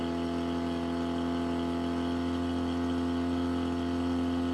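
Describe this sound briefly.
Mercury 9.9 outboard motor running on a garden-hose flush attachment after a cold start, holding a steady fast idle.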